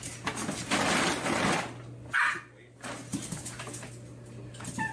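A small dog at play, with scuffling and one sharp, short yip about two seconds in and a faint squeak near the end. A steady low hum runs underneath.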